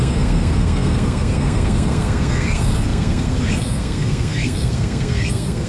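Steady low outdoor rumble, with a high rising chirp repeating about once a second from a couple of seconds in.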